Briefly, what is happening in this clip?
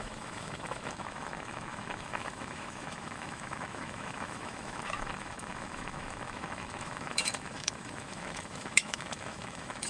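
Clam-and-tomato broth boiling in an enamel tray over a camp stove: a steady bubbling hiss with a few sharp pops and clicks.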